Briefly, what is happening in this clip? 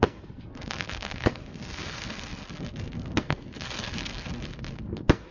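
Krevad 'Thunder Lord' 19-shot firework cake firing.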